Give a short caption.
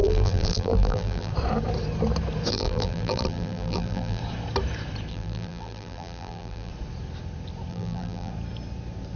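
Knocks, scrapes and rustling from a vervet monkey handling the camera housing right at the microphone.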